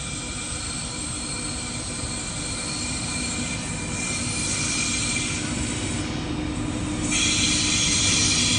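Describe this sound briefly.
Diesel-hauled freight train approaching and entering the station, its locomotive's engine drone growing steadily louder.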